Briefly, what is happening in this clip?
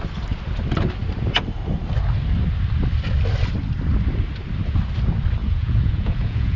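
Outrigger boat's engine running steadily.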